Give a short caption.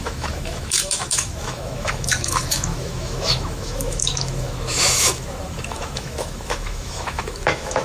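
Close-miked wet chewing of cooked shellfish and sea snail meat, with scattered sharp mouth clicks and smacks.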